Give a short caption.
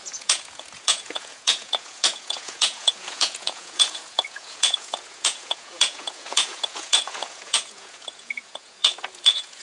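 Hand hammer striking a steel chisel held against a stone.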